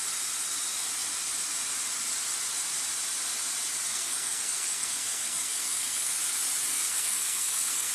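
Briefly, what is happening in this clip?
Several Märklin H0 model trains running at once on stamped-steel M-track. A steady rushing hiss of metal wheels on metal rails, with a faint whine from the AC motors.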